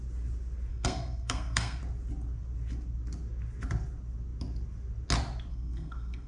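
A few scattered sharp clicks and taps of a small plastic faucet aerator being worked loose from the spout with an aerator tool, over a low steady hum.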